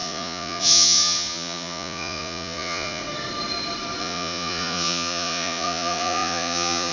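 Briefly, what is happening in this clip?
Paris Métro MP89CC rubber-tyred train at the platform, its electrical equipment giving a steady hum of several tones.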